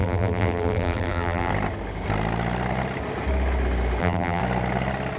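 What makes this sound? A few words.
tractor engine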